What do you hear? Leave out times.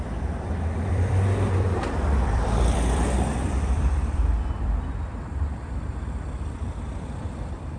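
Road traffic on a city street.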